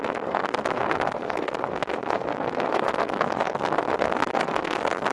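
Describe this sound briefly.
Wind buffeting the microphone over the steady road and engine noise of a moving vehicle, recorded from a vehicle on the move.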